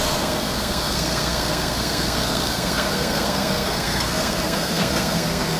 Cianjhen District, Kaohsiung - Construction Noise
Construction Noise, Sony PCM D50